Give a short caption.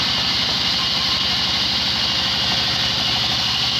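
Large band sawmill running steadily: an even mechanical drone with a fast, regular low throb and a constant hiss above it.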